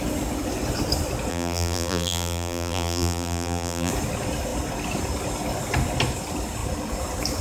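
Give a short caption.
Light plastic clicks and taps, scattered and irregular, as a cartridge is handled in the print-head carriage of a Canon iP2770 inkjet printer. A steady low hum and faint hiss run underneath.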